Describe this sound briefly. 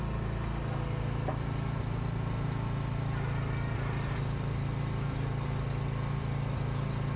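Heavy diesel engine running steadily close by.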